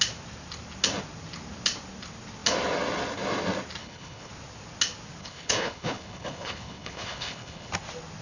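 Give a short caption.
Small gasoline-vapour flame burning at a torch tip.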